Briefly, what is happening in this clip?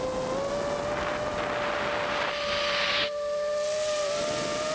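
Whine of an FPV racing quadcopter's brushless motors (EMAX RS2205, three-blade GemFan props), heard from the onboard camera.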